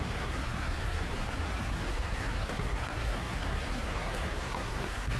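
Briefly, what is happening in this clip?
Heavy rain falling steadily on a canvas tent, a dense hiss of many small drop taps.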